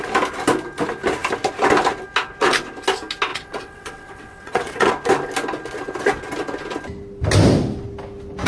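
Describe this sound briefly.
Sheet-metal rear panel of a tumble dryer being handled and fitted against the cabinet, giving irregular metallic clicks, rattles and knocks.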